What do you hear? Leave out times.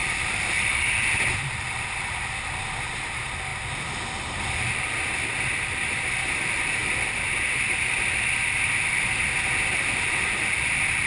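Air rushing past a skydiver flying under an open parachute canopy.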